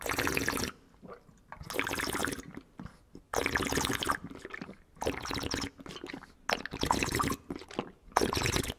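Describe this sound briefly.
A person drinking from a water fountain.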